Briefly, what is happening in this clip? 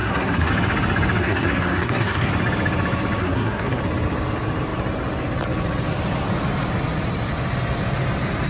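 Case Puma 185 tractor's six-cylinder diesel idling steadily.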